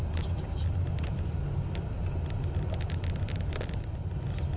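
Car cabin noise while driving: a steady low rumble of engine and tyres on the road, with scattered light clicks and taps over it.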